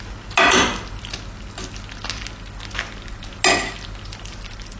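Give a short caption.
Metal serving spoon scraping and knocking against a dish of hot stew and a plate, with a few separate sharp clinks.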